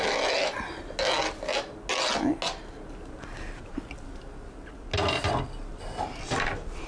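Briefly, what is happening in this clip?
A knife scraping cubed zucchini and squash off a plastic cutting board, the pieces clattering into a slow cooker in a run of rasping strokes.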